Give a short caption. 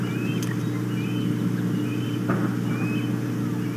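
Osprey calling.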